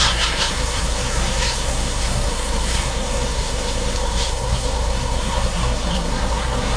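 Airbrush air compressor running with a steady low hum and motor whine, while the airbrush hisses in short spurts of spray as paint is laid on, several in the first second and a few more later.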